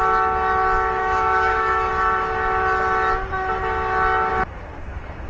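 Locomotive air horn sounding a steady several-note chord for nearly five seconds, with a brief stutter near the end before it cuts off, over the low rumble of the train running on the rails.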